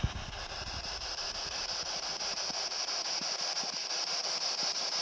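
A steady hiss with faint, scattered small clicks.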